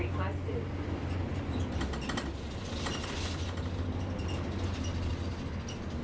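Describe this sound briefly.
Diesel engine of a NABI 416.15 suburban-style transit bus heard from the front seat, idling steadily while the bus stands still.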